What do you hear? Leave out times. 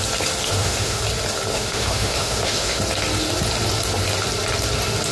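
Sliced onions sizzling in hot oil with whole spices in a stainless steel pressure cooker, a steady hiss with scattered small pops.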